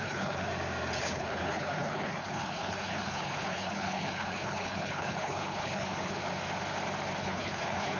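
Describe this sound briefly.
Crawler bulldozer working: its diesel engine runs steadily under load as it pushes soil.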